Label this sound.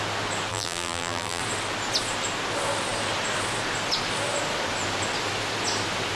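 bird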